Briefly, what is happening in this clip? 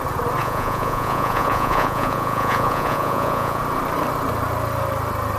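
TVS Apache RTR 200's single-cylinder engine running steadily at low speed as the motorcycle rolls over a rocky dirt trail.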